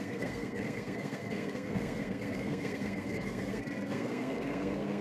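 A car engine running steadily, without revving.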